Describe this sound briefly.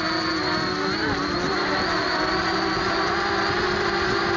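Blade 200QX quadcopter's brushless motors and propellers whining steadily, heard from its onboard camera.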